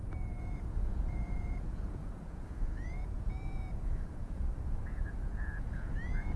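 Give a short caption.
Airflow buffeting the microphone in flight, with a paragliding variometer (Flymaster) sounding over it.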